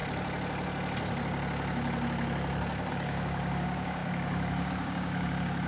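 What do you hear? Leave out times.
Compact tractor's engine running steadily while its backhoe pulls on a chain to draw a seized wheel hub off a bus.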